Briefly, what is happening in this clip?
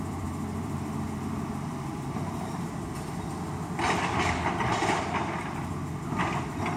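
Tracked hydraulic excavator's diesel engine running steadily while it tears down a house.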